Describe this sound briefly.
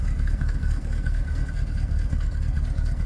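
1982 GMC C6500 grain truck's engine running steadily while the hydraulic hoist lowers the grain box.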